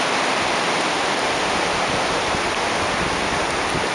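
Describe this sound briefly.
Steady hiss of ocean surf washing onto a flat sandy beach.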